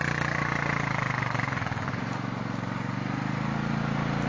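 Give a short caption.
Honda Rubicon 520 ATV's single-cylinder engine running under load through deep snow, its pitch rising and falling with the throttle.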